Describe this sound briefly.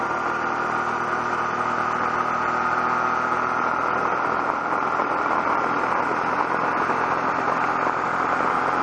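Honda NT700V motorcycle's V-twin engine running at road speed under a steady rush of wind and road noise.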